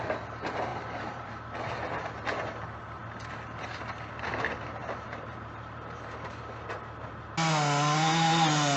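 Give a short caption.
A chainsaw cutting through a tree trunk, its engine pitch rising and falling over and over as the chain bites and frees in the wood.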